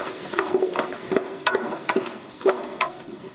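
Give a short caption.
Wooden spoon stirring chunks of sweet potato and mushroom in a metal pot.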